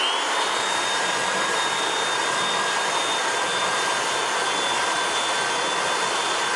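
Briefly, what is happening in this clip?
Handheld electric sander starting with a rising whine.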